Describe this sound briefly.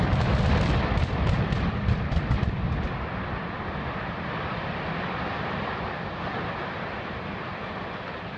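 Explosive demolition charges going off at the base of a power-plant chimney.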